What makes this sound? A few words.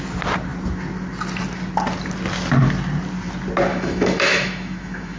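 plastic bag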